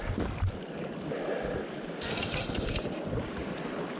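Steady rush of flowing river water, with one sharp knock about half a second in and a short run of clicks and scraping near the middle.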